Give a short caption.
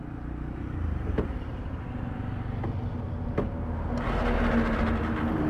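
Motor vehicle engine running with a low rumble, punctuated by a few sharp clicks.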